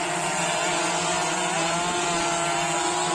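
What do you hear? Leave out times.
Two-stroke Yamaha F1ZR race motorcycles running at high revs, their engine pitch rising and falling as they accelerate and pass.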